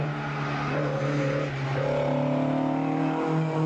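Ford Escort Mk2 rally car approaching at full throttle, its engine note climbing steadily in pitch as it accelerates. A steady low drone runs underneath.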